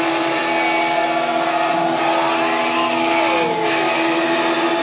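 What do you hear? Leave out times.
Live amplified noise performance: a loud, steady wall of noise over a held low drone, with whistling tones that slide up and down.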